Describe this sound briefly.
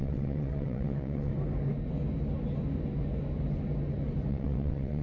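Steady cabin noise of an Airbus A320 on the ground: a constant low engine hum with airflow and rolling rumble as the jet taxis at low thrust.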